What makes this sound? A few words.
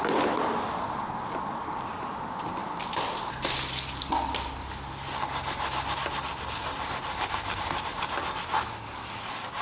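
wheel scrubbing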